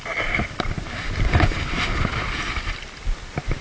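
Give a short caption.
Water splashing and sloshing close to the microphone, with irregular knocks and handling bumps.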